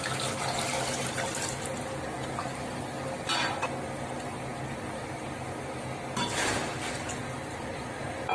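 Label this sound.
cooking pot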